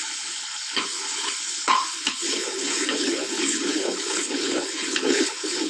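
Slotted metal spoon stirring browned onions frying in a little water in an aluminium pot over a steady sizzle, with a few sharp clicks as the spoon knocks against the pot.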